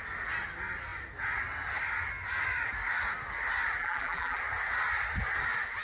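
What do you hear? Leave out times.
A flock of crows cawing without a break, many calls overlapping.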